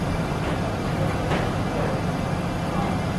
two large pots filled with broth and game on gas burners. the chef talking with friends while stirring the dish.
29 September 2012, ~16:00